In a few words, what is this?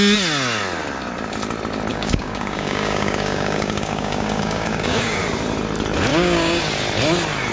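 chainsaw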